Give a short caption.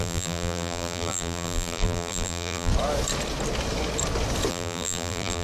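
Wind rumbling on the microphone of a camera riding along on a bicycle, with frequent sharp clicks and rattles from the bike over the paved path.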